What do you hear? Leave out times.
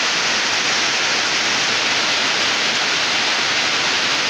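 Heavy rain falling steadily on garden foliage and ground, an even hiss of rain.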